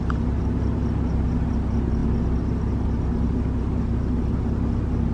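Steady low hum of a parked car idling, heard from inside the cabin, with a faint high chirp repeating about four times a second.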